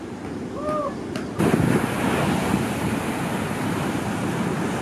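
Breaking ocean surf with wind rushing on the microphone, cutting in suddenly and loud about one and a half seconds in; before that, quieter surf.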